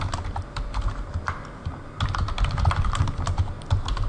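Typing on a computer keyboard: a run of quick key clicks, with a short lull about two seconds in.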